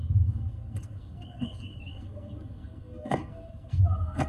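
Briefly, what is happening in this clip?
A small kitchen knife chopping winged bean pods on a wooden cutting board.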